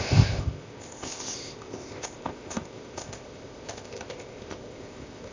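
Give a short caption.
Small metal clicks and rustling handling noise of needle-nose pliers working a governor spring and rod onto a lawnmower carburettor linkage.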